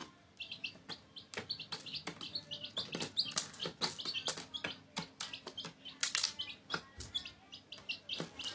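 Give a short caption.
Baby chicks peeping: a continuous stream of short, high chirps, with a few soft knocks among them.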